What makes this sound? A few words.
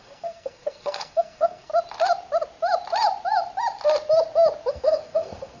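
puppy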